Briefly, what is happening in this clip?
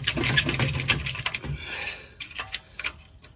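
Ratchet wrench clicking rapidly as exhaust bolts under the truck are turned.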